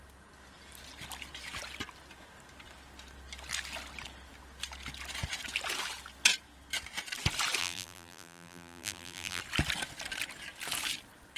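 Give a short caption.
A shovel digging a water-filled drainage trench through wet soil and snow: repeated short chops and scrapes of the blade.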